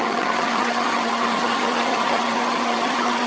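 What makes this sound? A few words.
background noise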